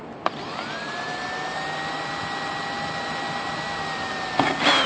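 Ryobi 18V cordless drill with a 3/32-inch bit drilling a pilot hole slowly through the thin metal lid of a mint tin. A click as the trigger is pulled, then the motor whine rises and holds at a steady pitch, and near the end it winds down with a short burst of noise.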